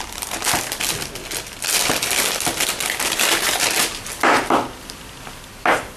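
Clear plastic bag crinkling and rustling as it is handled and the coiled air hose of a blood pressure monitor is taken out of it, with a few sharper crackles about four and a half and five and a half seconds in.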